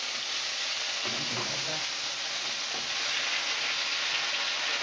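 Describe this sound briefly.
Thai green curry paste sizzling steadily in hot oil in a stainless steel frying pan while it is stirred with a spatula, the paste being fried on a high gas flame to get its flavours going.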